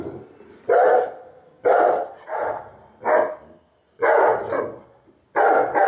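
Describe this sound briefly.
Rottweiler barking loudly, about fifteen barks in runs, often in quick pairs.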